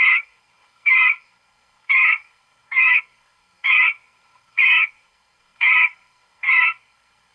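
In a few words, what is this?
woodpecker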